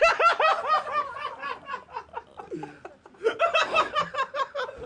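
Men laughing: a burst of repeated ha-ha pulses at the start that fades out, then a second bout of laughter about three and a half seconds in.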